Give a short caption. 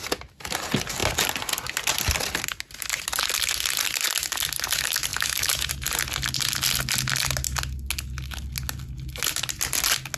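Sealed plastic MRE component pouches, a drink-powder pouch and an M&M's wrapper, crinkling and rustling as they are handled and turned over.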